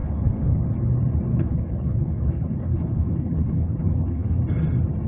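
A moving car's engine and tyre noise, heard from inside the cabin as a steady low rumble.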